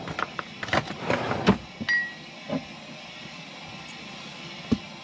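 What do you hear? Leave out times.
Glass jar and kitchen things being handled.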